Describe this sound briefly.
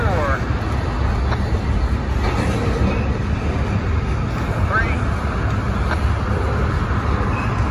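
Double-stack intermodal freight train rolling past: steady noise of steel wheels on rail over a constant low rumble, with faint short higher sounds coming and going over it.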